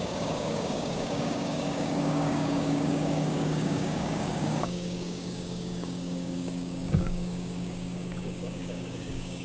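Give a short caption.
Summer woodland ambience: a steady high drone of insects, with a low hum underneath that changes abruptly several times.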